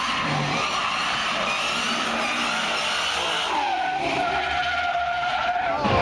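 Ford Mustang's tires squealing and skidding as it accelerates hard and slides sideways, the squeal wavering in pitch. About six seconds in, a louder low rumble takes over.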